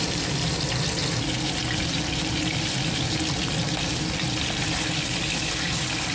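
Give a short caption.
Pieces of stingray sizzling steadily as they fry in hot oil in a pan.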